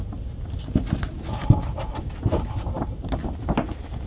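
Paper rustling and crinkling as a large folded poster sheet is lifted and opened out by hand: an irregular run of small rustles and light taps, the sharpest a little under two seconds in.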